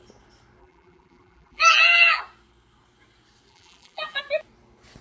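A toddler's high-pitched voice: one long whining cry about one and a half seconds in, then three short cries a couple of seconds later.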